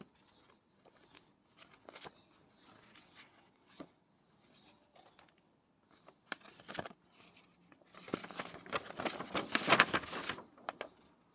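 Printed paper sheets handled and unfolded: scattered soft rustles and crinkles, then a longer run of paper crackling from about eight seconds in as a large folded sheet is opened out.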